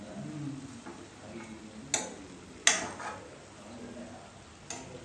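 Steel spoon knocking and scraping against a non-stick frying pan while stirring chicken pieces: a few sharp clicks, the loudest about three seconds in.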